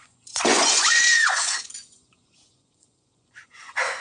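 A glass bowl of water and glass marbles knocking over onto carpet: about a second of loud splashing and clattering, starting about half a second in. A brief high squeal rises over it partway through.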